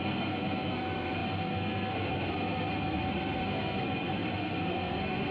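Steady hiss with a constant electrical hum and a thin steady tone, unchanging throughout: room tone with no distinct events.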